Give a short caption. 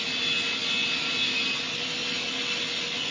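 Electric angle grinder running steadily with its abrasive disc held against the steel tubing of a mini bike frame, grinding it clean and throwing sparks: a constant motor whine under the rasp of the disc on metal.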